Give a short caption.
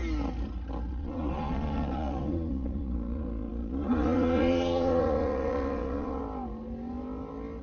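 Muscle-car engines revving and pulling away one after another, about six rising and falling revs over a steady low idling rumble.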